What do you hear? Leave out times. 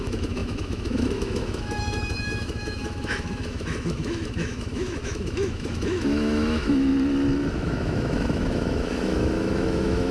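Two-stroke KTM EXC enduro motorcycle engine being ridden off-road, its revs rising and falling over and over with the throttle and gear changes.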